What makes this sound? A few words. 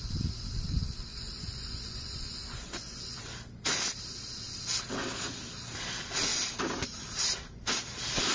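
refrigerant gas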